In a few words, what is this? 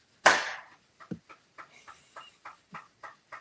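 fish toy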